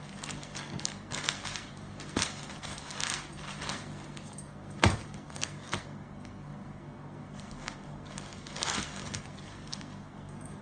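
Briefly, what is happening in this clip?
Printed Kalamkari sarees being unfolded, flapped and laid down on a table.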